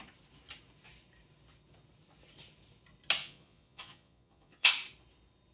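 Hinged power supply of a Dell Precision 3630 tower being pressed down and seated in the steel chassis: a few sharp metal clicks and clunks, the two loudest a little over three seconds in and near five seconds in.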